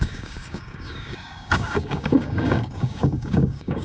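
Handling noise: irregular knocks, clunks and scuffs, most of them from about two seconds in, as the mower deck and the camera are moved about.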